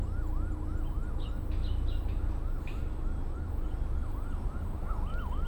東三湖, 三湖村 Xihu Township - next to the high-speed railway
A variety of birds call, traffic sound, next to the high-speed railway, Binaural recordings, Sony PCM D100+ Soundman OKM II